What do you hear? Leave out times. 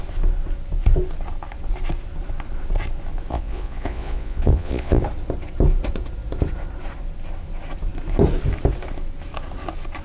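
Crochet hook and macrame yarn worked by hand: soft scratchy rubbing and small irregular clicks as stitches are pulled through, with a few dull bumps.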